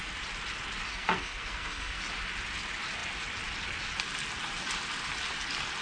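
Speckled trout fillets sizzling steadily in a skillet of honey-lemon butter sauce, a continuous even hiss. A faint click about a second in.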